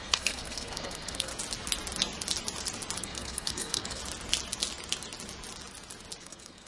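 Fine, steady rain: a dense patter of individual drops over a soft hiss, fading away in the last couple of seconds.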